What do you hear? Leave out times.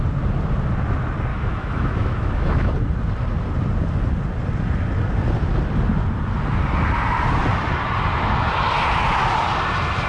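Kawasaki Vulcan 900's V-twin engine running at road speed under steady wind rush on the camera.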